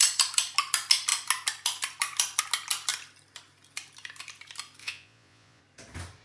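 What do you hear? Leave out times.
A metal spoon stirring flour in a mixing bowl, clinking against its side: scattered single taps.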